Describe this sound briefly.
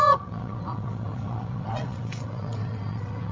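Canada geese honking.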